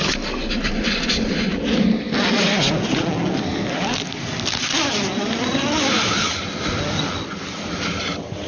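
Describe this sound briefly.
Heavy canvas of a teepee tent rustling and scraping as its door is unzipped and pulled open, irregular handling noise with scattered clicks.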